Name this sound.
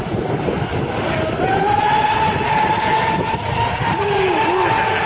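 RC boat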